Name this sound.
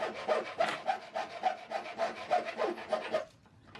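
woodworking tool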